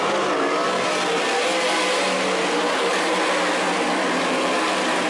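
Several winged 410 sprint cars' V8 engines at racing speed, loud and steady, their overlapping engine notes wavering up and down.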